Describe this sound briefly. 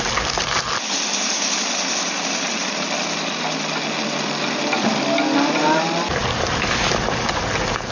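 Chopped bacon and onion sizzling as they fry in oil in a pot, with a few clicks of a spatula.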